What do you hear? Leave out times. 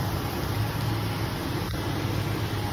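Vehicle engine idling steadily with a constant low hum.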